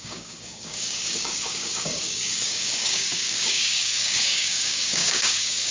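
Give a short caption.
Kitchen tap running into a steel sink as banana leaves are washed.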